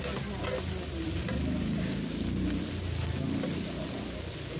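Meat sizzling on a tabletop Korean barbecue grill plate, with a few sharp clicks in the first second and a half as metal tongs turn the pieces.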